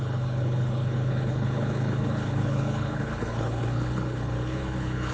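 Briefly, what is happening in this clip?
Side-by-side UTV engine running steadily as the machine drives through mud and water, its pitch shifting slightly a few times.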